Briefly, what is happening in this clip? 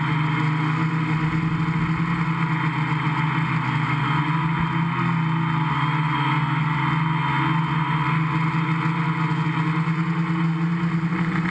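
Gaui 500X quadcopter's electric motors and propellers buzzing steadily up close, the pitch wavering slightly as the quad flies.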